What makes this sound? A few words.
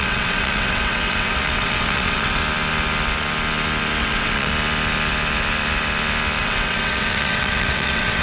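aircraft engine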